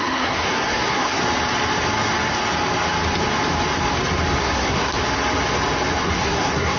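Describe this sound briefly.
KitchenAid Artisan tilt-head stand mixer running at a low speed with a steady motor hum and a faint steady whine, its flat beater churning eggs, sugar, oil and whole bananas into banana-bread batter in the steel bowl.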